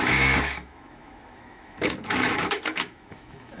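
JUKI DDL-9000C industrial lockstitch sewing machine running for under a second and stopping, as the pedal is heeled back to trigger the automatic end-of-seam thread trim. About two seconds in comes a shorter scuffing noise as the fabric is slid out from under the presser foot.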